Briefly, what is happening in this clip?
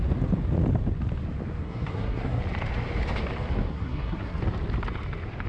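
Wind buffeting the microphone of a camera on a descending electric mountain bike, over the steady rumble of knobby tyres on a dirt and gravel trail, with scattered clicks and knocks as the bike rattles over stones and bumps.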